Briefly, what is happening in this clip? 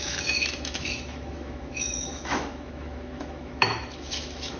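Green coffee beans scooped with a small metal cup and poured into a plastic measuring container on a scale, rattling in short spells, with clinks and knocks of the cup.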